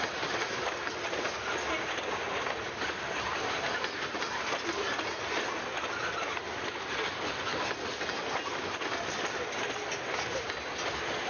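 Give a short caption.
A freight train's loaded grain hopper cars rolling past, their steel wheels making a steady noise on the rails, dotted with many quick clicks.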